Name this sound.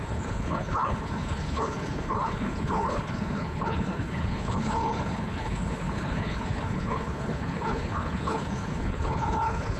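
goose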